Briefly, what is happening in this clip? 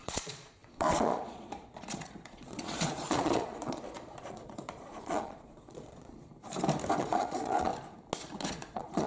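Screwdriver working on the hard plastic parts of a Bruder toy telehandler, prising them apart: repeated sharp clicks and scraping, with plastic pieces rattling and knocking on the table.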